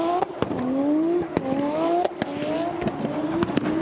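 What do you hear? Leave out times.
Turbocharged Toyota 1JZ straight-six in a BMW E36 drift car, revved hard again and again in quick rising sweeps as the car slides, over a constant crackle of sharp pops and tyres squealing.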